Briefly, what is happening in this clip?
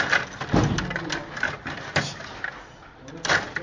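Stiga Play Off table hockey game in play: a quick, irregular run of sharp plastic clicks and clacks from the rod-driven players, puck and rink.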